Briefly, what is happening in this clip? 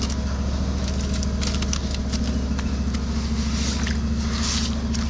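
A drain jetter's engine runs with a steady low drone.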